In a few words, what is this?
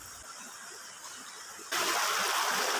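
river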